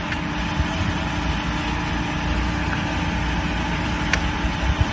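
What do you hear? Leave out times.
A steady engine hum runs throughout, with a few sharp knocks of a machete striking a green coconut as it is trimmed.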